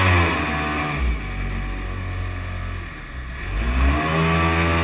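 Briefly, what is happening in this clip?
Kawasaki 750 two-stroke jet ski engine driving a jet boat.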